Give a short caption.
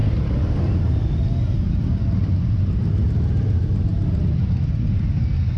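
Motorcycle engines running as a column of motorcycles rolls slowly along, heard as a steady low rumble.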